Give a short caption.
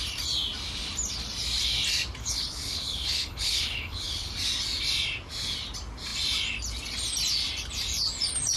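Many birds chirping and twittering continuously, with a steady low rumble underneath.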